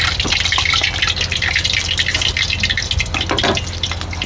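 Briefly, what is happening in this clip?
Stew being stirred in a cast-iron cauldron over a wood fire: liquid sloshing and hissing as the spoon works through it, with scattered sharp clicks.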